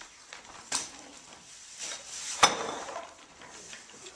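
Knocks and handling noise as props are gathered up from a wooden stage floor: a sharp knock about a second in, and a louder one about two and a half seconds in, as a long wooden handle strikes the boards.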